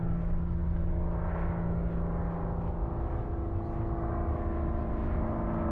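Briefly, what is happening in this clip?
Engine drone of a low-flying aircraft passing over.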